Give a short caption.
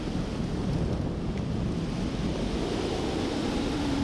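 Wind rushing over the microphone of a camera fixed to a tandem hang glider's wing frame in flight: a loud, steady roar, with faint tones that slowly rise and fall in pitch.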